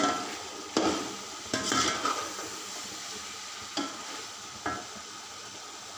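Potatoes and chicken frying in oil and spices in an aluminium pot, sizzling steadily during the bhuna (browning) stage, while a metal slotted spoon stirs and scrapes against the pot with a few sharp clinks about a second apart.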